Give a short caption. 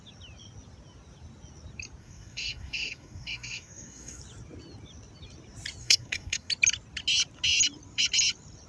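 Caged black francolins calling: three runs of quick, high, repeated notes.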